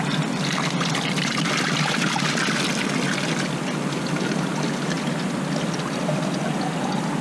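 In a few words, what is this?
pouring water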